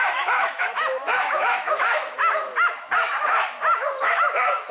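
Several hunting dogs yelping and barking excitedly, with short high calls overlapping several times a second.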